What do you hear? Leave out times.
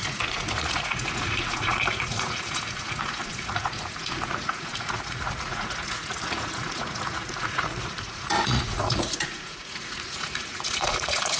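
Spaghetti lifted dripping out of a pot of boiling water with a metal pasta server and tossed with a wooden spoon in a pan of simmering cream sauce: wet squelching and stirring over bubbling water, with a few sharp knocks of the utensils against the pot and pan.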